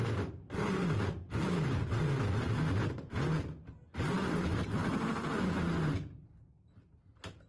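Cordless DeWalt drill running a 70 mm hole saw into the bus's double-skinned side panel in a series of bursts, its motor pitch sagging and rising as it labours under load. The cut is going much harder than it should, straining the drill. It stops about six seconds in.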